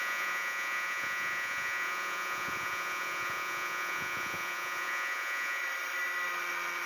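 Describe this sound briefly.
Black & Decker 820 W angle grinder spinning up and running at speed with a steady high whine as its cutting disc cuts through a rusty steel rebar rod.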